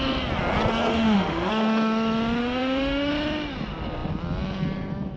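HSP 1/8-scale nitro short course truck's .21 big-block nitro engine revving as the truck drives. The pitch dips briefly about a second in, climbs again, then falls away near the end.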